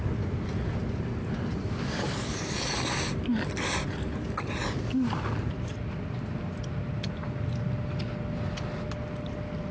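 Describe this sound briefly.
People eating at a table: scattered light clicks of chopsticks and spoons.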